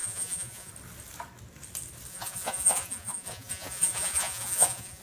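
A cat batting and pouncing at a crinkly shiny toy attachment on a hardwood floor: irregular light clicks and rustles, over a thin steady high whine.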